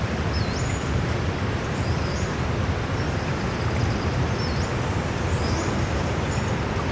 Miur Wood hikers 2, California
morning hikers in Miur Wood
Marin, California, United States of America